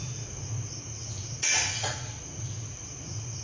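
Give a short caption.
Fork and spoon clinking now and then against a stainless steel pot and plate as instant noodles are stirred, over a steady high-pitched cricket trill.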